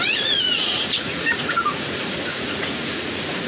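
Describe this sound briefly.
Steady rush of splashing water from pool fountain jets.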